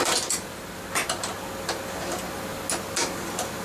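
Hand tools clicking and clinking against a mountain bike's metal parts while he works to free the gear cable: about ten sharp, irregular clicks.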